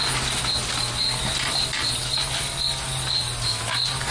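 An insect, cricket-like, chirping steadily: a short high pulse repeated evenly about three times a second, over a low steady hum, with a couple of sharp clicks about two and four seconds in.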